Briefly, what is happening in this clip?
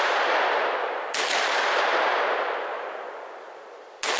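Four slow, unevenly spaced shots from a semi-automatic pistol.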